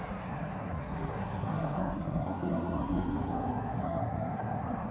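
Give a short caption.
Road traffic.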